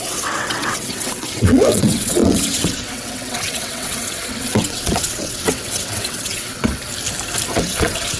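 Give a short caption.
Tap water running steadily into a sink onto cooked egg noodles in a plastic colander as they are rinsed.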